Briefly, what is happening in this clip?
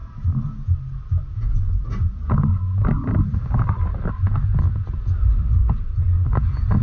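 Open-sided tour bus driving along, its engine and road noise a steady low rumble, with wind buffeting the microphone and scattered rattles and knocks from the open cabin.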